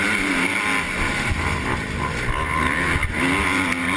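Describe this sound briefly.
Motocross dirt bike engine revving hard and climbing through the gears, pitch rising and dropping over and over, as it launches from the starting gate and races around the track, heard close up from a helmet-mounted camera. A steady rush of wind noise runs underneath, with a few sharp knocks.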